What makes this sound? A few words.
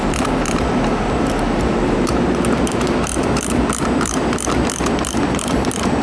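ratchet wrench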